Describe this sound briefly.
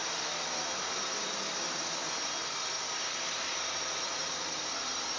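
Battery-electric Blade SR RC helicopter in flight: a steady, high motor and gear whine over the rush of its spinning wooden rotor blades, holding level throughout.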